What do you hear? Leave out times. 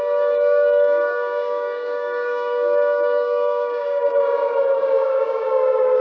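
Civil defense air-raid siren wailing in two close tones.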